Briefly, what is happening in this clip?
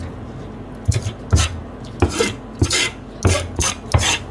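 Chinese cleaver rapidly mincing vegetables on a plastic cutting board.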